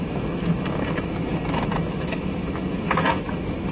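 Freight train of boxcars rolling past, heard muffled from inside a car: a low steady hum with scattered faint clicks and a short cluster of sharper clacks about three seconds in.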